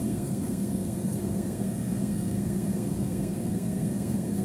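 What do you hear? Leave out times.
Steady mechanical hum of running machinery, with a constant low drone and no breaks.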